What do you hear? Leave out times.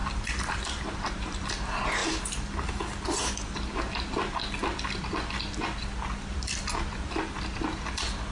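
Close-up eating sounds: a person biting and chewing cooked octopus.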